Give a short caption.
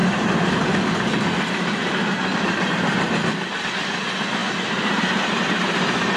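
BNSF freight train rolling past, a loud, steady rush and rumble of wheels on rail.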